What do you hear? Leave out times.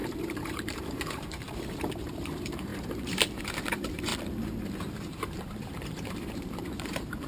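Mangalica pigs eating windfall apples off the ground: irregular wet crunching and smacking as they chew.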